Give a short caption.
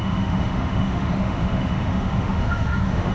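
Running sound of a JR West 223 series 2000 subseries electric train with a Hitachi IGBT inverter, travelling at a steady speed: a steady low rumble from the wheels and track, with a faint constant whine above it.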